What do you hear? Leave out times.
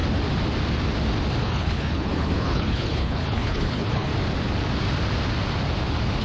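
Steady rush of wind over a wing-mounted microphone on a BRM Citius ultralight aeroplane, with its engine and propeller running underneath, through the final approach and landing.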